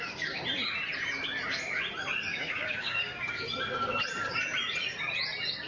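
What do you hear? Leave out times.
White-rumped shamas (murai batu) singing without pause, many songs overlapping in a dense chorus of quick, varied whistled phrases.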